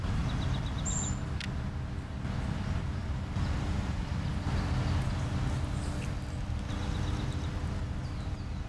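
Steady low outdoor rumble with a few short, high bird chirps, one about a second in and another near the end.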